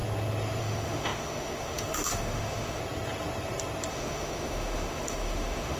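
A few small clicks of wire leads and connectors being handled at the terminals of lithium iron phosphate battery cells, the sharpest a little over two seconds in, over a faint steady hum.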